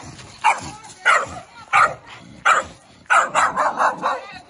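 A small dog barking sharply over and over, about once every two-thirds of a second. About three seconds in it breaks into a quick run of six or so barks, then gives one more.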